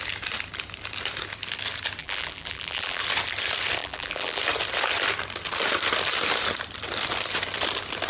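Clear plastic packaging crinkling and crackling as it is handled and opened, a continuous run of crackles with a louder crackle about six seconds in.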